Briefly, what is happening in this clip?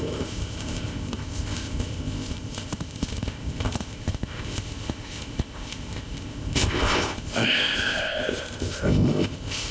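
A vibrating massage device hums steadily and low throughout a chiropractic Y-strap neck-pull adjustment.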